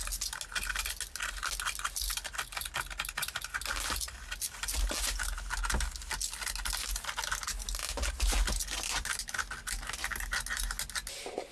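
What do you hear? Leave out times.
Makita cordless drill spinning a hole saw through a PVC pipe: two runs of steady motor whine.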